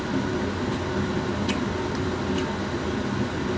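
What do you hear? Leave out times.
Steady hum and whir of a running fan unit.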